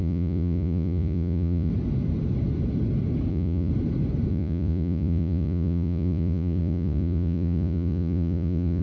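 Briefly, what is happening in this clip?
Steady cabin noise of a Boeing 737-800 descending on approach, heard from a window seat beside the wing: its CFM56 turbofan engines and rushing airflow make a deep, even rumble.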